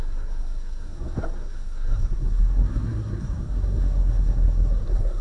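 Low, steady rumble of a car's engine and tyres heard from inside the cabin while driving, with a single short click about one and a half seconds in.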